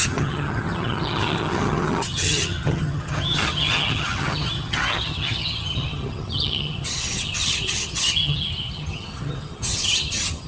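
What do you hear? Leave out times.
Aerosol spray-paint can hissing in a series of short bursts, about fifteen of them.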